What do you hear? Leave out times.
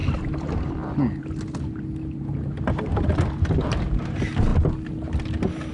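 A bass boat's motor hums steadily under short knocks, clicks and splashing as a smallmouth bass is fought to the boat and lifted aboard by hand.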